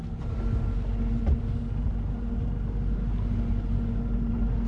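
Panga's outboard motor running steadily, a low rumble under an even hum, with one short knock about one and a half seconds in.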